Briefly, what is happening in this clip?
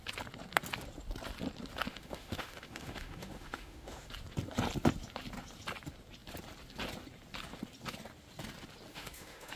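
Dry firewood branches knocking and clattering as they are pulled from a pile and gathered into armloads.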